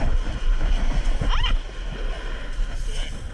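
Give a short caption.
Wind buffeting the microphone as a steady low rumble over the noise of surf breaking on the beach.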